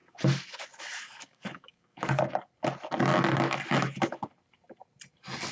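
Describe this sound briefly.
Eating takeout: chewing, with the crunch and scrape of scooping the last beef and fried rice out of the container, in three bursts.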